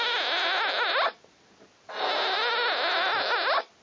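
A girl's voice making two long, wavering squealing noises into hands cupped over her mouth, each about a second and a half long with a short pause between.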